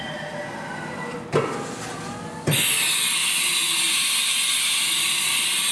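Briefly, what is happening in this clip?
Haas TM-3 mill's 20-station umbrella tool changer running a tool change: a short beep from the control, a motor whine with gliding pitch as the carousel moves, a knock.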